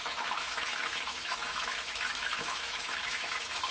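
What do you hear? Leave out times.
Batter-coated squid rings deep-frying in hot oil in a saucepan: a steady, dense sizzle and crackle of bubbling oil as more pieces are dropped in.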